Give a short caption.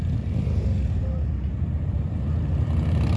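Police siren sounding a series of short horn-like blasts.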